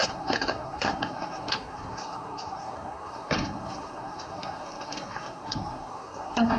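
Plastic clicks and knocks from a CISNO portable espresso machine being taken apart by hand, its cap coming off and its top section handled to open the water reservoir. A quick flurry of clicks in the first two seconds, then a few single knocks spread through the rest.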